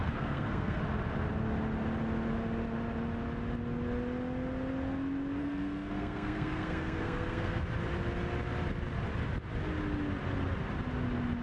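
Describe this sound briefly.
2002 BMW E46 M3's straight-six engine, fitted with aftermarket headers, high-flow cats and a Dinan muffler, heard from inside the cabin while lapping a track. The engine note climbs under acceleration and drops back several times as the car shifts and brakes for corners, over steady wind and tyre noise.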